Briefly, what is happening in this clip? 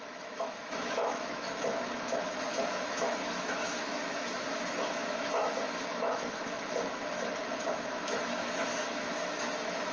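Tomato sauce sizzling in a wok on a gas stove.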